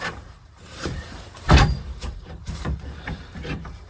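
A wooden door being handled: one loud thump against the wood about two seconds in, with lighter knocks and clicks around it.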